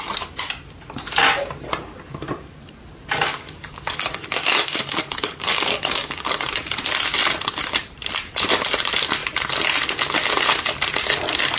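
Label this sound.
plastic wrap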